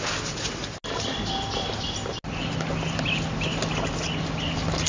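Bird chirps, short and high, repeating about twice a second over a steady low hum, after two brief dropouts in the sound.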